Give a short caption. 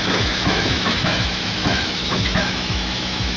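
Steam locomotive 23 1097, a DR class 23 Neubau engine, hissing steadily as it creeps forward at walking pace, with irregular metallic clanks and knocks from the running gear and track.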